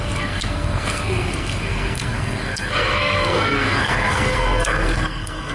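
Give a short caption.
Irregular sharp clicks and taps.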